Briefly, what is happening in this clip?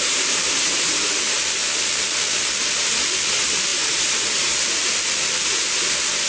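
Steady FM receiver hiss from an SDR tuned to 94.2 MHz, with only faint traces of the France Musique broadcast under it: the signal reflected off a passing airliner (aircraft scatter) has faded back into the noise.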